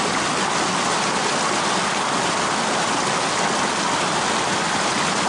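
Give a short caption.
Creek water pouring over a fallen log in a small cascade, a steady rushing and splashing.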